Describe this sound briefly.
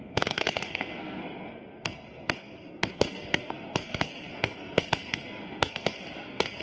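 A 100-shot fan-pattern fireworks cake (Leopard 'No Mercy') firing.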